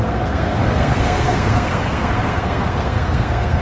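Steady road traffic noise at a city intersection, with a faint steady hum running under it.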